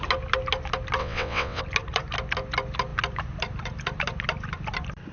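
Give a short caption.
Eggs being beaten by hand with a metal utensil in a steel bowl.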